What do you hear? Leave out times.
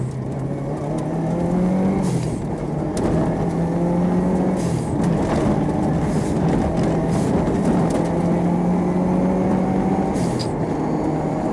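Cabin sound of a Subaru Impreza WRX STi rally car's turbocharged EJ25 flat-four driven hard. The engine note climbs and drops back with each gear change.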